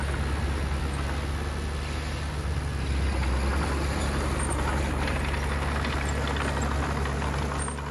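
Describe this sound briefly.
Small Komatsu D20P crawler bulldozer's diesel engine running steadily at working speed while it pushes soil. The low engine drone holds throughout, its level and roughness shifting a few times.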